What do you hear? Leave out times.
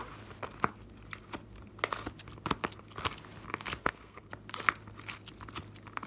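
Soft slime peeled out of a silicone mold and squeezed in the hands.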